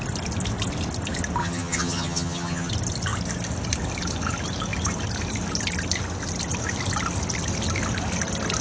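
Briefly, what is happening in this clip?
Solar-powered floating fountain pump throwing jets of water that fall back onto the pond surface: a steady trickling splash, dotted with many small droplet splashes.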